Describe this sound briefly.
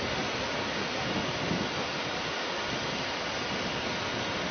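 Jet engine running on a flight line.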